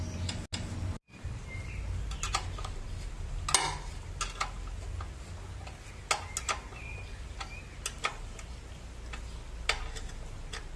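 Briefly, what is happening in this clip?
A spanner clicking and knocking on metal bolts and brackets as the tiller's handlebar bracket bolts are tightened, in irregular sharp taps, some ringing briefly.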